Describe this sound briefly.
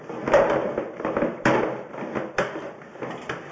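Sewer inspection camera and its push cable being worked through a drain pipe.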